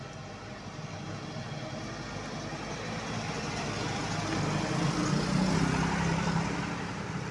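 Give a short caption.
Diesel light dump truck engine running as the truck approaches and passes, with motorcycle engines passing as well.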